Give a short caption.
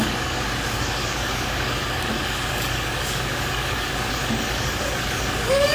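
A steady low motor drone, like an engine running.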